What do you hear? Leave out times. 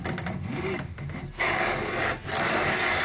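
Hands assembling a 3D printer kit's frame and parts: scattered sharp clicks and taps of small components and fasteners.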